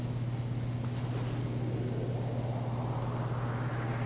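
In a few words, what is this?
hum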